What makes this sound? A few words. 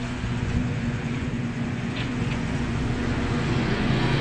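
vehicle engine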